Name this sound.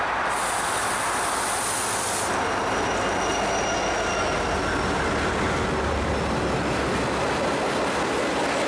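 freight train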